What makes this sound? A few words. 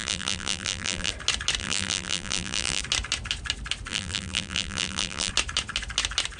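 paint splattering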